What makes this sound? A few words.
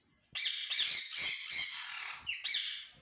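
parakeet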